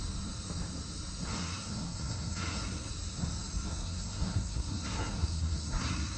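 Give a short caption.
Nevada Northern Railway No. 40, a Baldwin 4-6-0 steam locomotive, rolling slowly: a steady hiss of steam over a low rumble.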